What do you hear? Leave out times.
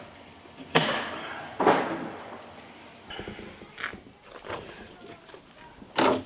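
Irregular knocks, bumps and scraping as a PVC float tree and its float-switch cables are lowered into a plastic septic tank riser and handled inside it, with indistinct low talk.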